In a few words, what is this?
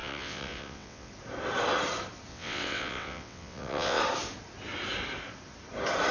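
breathing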